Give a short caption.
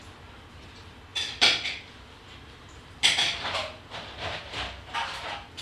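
Kitchen clatter: cupboard doors and dishes being handled in a series of separate knocks and rattles.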